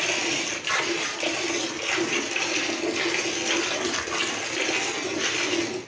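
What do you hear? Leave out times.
Milk squirting from a cow's teats into a pail during fast hand milking, the streams hitting the milk already in the pail.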